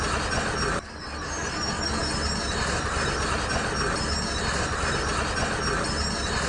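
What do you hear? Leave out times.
Tracked excavator moving close by: its diesel engine running steadily while the steel tracks clank and squeal.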